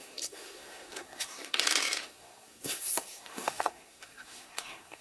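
Small plastic Lego pieces clicking and clattering as they are handled and rummaged through. A louder rattle comes about two seconds in, another about three seconds in, then scattered single clicks.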